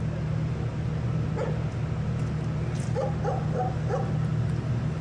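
A dog yapping in a quick series of four or five short, high yips about three seconds in, over a steady low hum.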